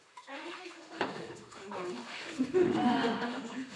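Water splashing and gurgling in and around a ceramic jug held over a bowl of water, with a single sharp knock about a second in.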